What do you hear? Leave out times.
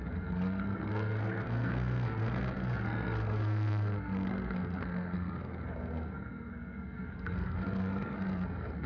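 Land Rover 300Tdi four-cylinder turbo-diesel engine revving up and easing off under load as the truck crawls over rocks, with knocks and clatter from the chassis.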